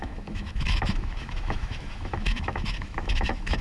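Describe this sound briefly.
Wind rumbling on the microphone.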